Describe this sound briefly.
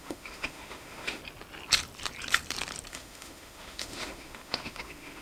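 Close-miked eating of fried chicken wings: biting into the crisp, sauced skin and chewing with the mouth close to the microphone, in many sharp, irregular bites.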